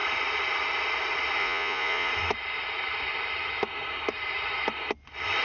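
Band noise hissing from a Ranger VR-9000 multimode CB receiver's speaker on an empty 26.5 MHz channel with the preamp on. A few short clicks come as the channel is stepped up, and near the end the hiss cuts out for a moment, then comes back.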